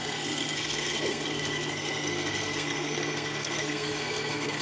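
A metalworking machine tool running steadily: a constant motor hum with a fast, even rattle, and one short click about three and a half seconds in.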